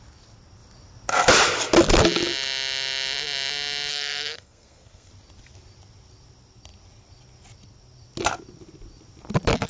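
A firecracker goes off about a second in: a loud bang and crackle, followed by a steady buzzing tone for about two seconds that cuts off suddenly. A few sharp knocks come near the end.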